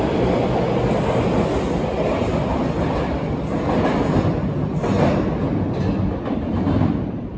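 Osaka Metro subway train pulling out of an underground station, its wheels rumbling and clacking over rail joints with a few sharp knocks. The sound dies away near the end as the train enters the tunnel.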